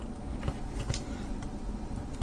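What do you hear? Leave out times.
A handful of faint, scattered clicks and taps as a seven-segment display is handled and pressed into its socket on a circuit board.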